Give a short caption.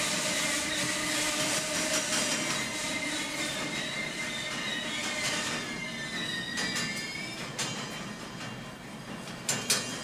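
Freight wagons rolling past close by, a steady rumble of wheels on rail.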